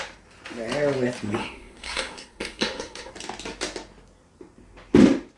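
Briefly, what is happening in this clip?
Plastic packaging crinkling and tearing as a boxed plastic portable washing machine is unpacked, with many knocks and clatters of its plastic parts being handled.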